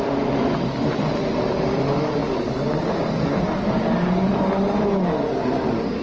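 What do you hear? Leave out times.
Segway x2 off-road self-balancing scooter's electric drive whining as it rides.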